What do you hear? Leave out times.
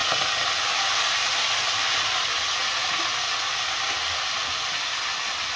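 Hot cooking oil sizzling steadily in a pot as chopped fenugreek leaves and diced potatoes are tipped in, the sizzle easing slightly as the pan fills.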